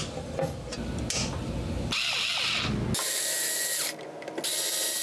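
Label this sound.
cordless screwdriver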